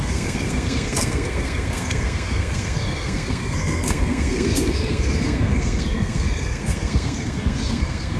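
Steady low outdoor rumble, with faint short bird chirps scattered through it.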